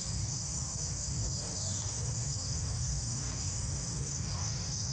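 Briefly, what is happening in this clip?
A steady high-pitched drone of insects chirring, unbroken throughout.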